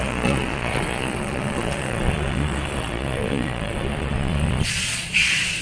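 City street traffic: vehicles running with a steady low hum, and a loud hiss lasting about a second near the end.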